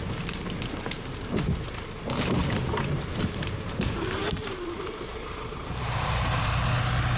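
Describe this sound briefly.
Zetor Proxima tractor engine running steadily.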